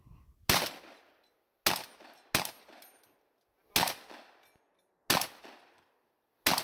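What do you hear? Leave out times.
Competition gunfire at close range.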